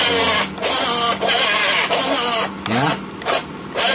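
Electric motors and metal gear drives of a WLtoys 16800 RC excavator whirring in three short bursts as its transmitter sticks are worked.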